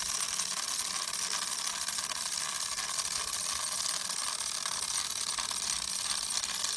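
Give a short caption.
Wilesco model steam tractor's small steam engine running fast, a rapid chuffing with hissing steam and light metallic rattle.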